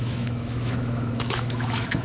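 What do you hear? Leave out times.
Pedal-drive fishing kayak moving on the water: a steady low hum, with scattered small splashes and clicks.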